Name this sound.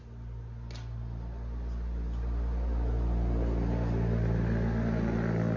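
engine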